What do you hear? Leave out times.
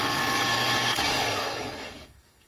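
Milling machine running with a small end mill cutting brass: a steady hum with a faint whine.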